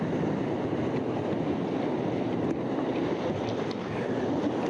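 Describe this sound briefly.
Steady rushing roar of a whitewater rapid, heard from a kayak in the current, with a few faint paddle splashes.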